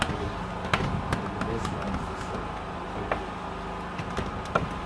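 Plastic squeegee working wet window film onto glass: scattered light clicks and taps at irregular intervals over a steady low rumble.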